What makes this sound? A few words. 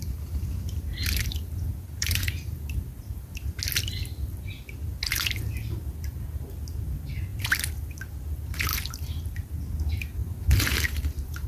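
bird bathing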